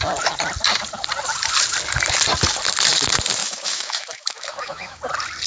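Young grey domestic geese, goslings, calling at the water's edge, with splashing and scattered sharp clicks, the loudest a few clicks about three seconds in.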